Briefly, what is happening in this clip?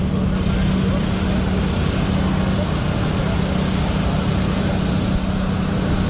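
An engine running steadily at a constant pitch, with voices in the background.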